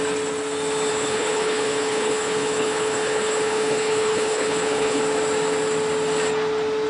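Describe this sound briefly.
Bandsaw running with a steady hum as it rough-rips reclaimed black walnut boards.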